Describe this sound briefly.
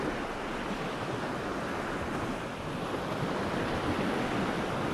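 Ocean surf: waves breaking and washing continuously.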